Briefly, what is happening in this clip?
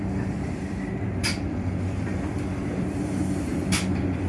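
Class 08 diesel shunter's English Electric six-cylinder engine running as the shunter moves the coupled steam locomotive, growing steadily louder as it draws near.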